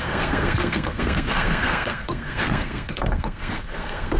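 Rustling, scraping handling noise with several sharp plastic clicks, as a snap-on coupler is worked onto blue corrugated ENT (Smurf tube) conduit.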